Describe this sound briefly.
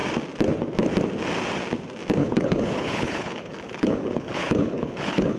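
600-shot, 1-inch fireworks cake firing shot after shot in rapid succession, launches and bursts running together, with two brief lulls.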